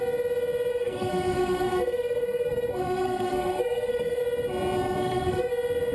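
Two-tone emergency siren of a Dutch fire engine, switching between a low and a higher note about once a second, over the truck's engine and road noise.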